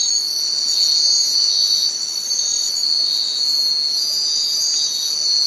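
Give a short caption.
Night insect chorus, crickets among them.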